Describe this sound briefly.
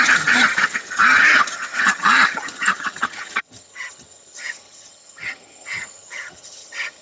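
Domestic ducks quacking loudly and in a frantic jumble, with wing flapping, as one is chased and grabbed.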